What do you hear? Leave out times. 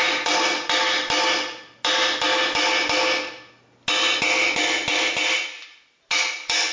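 Ball-peen hammer striking a large steel nut used as a drift to drive a steel core (frost) plug into a 4-cylinder Rover engine block.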